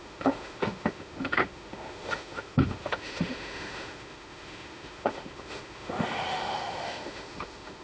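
Small clicks and knocks of clear plastic frame parts and a bolt being handled and fitted by rubber-gloved hands, the loudest knock about two and a half seconds in, with a rubbing sound lasting about a second near six seconds in.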